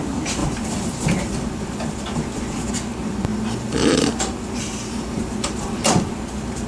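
Two puppies, a Great Pyrenees and an American Eskimo dog, play-wrestling on a rug: scuffling and rubbing of paws and fur. A brief louder noise about three and a half seconds in, and a sharp snap about five and a half seconds in, the loudest sound.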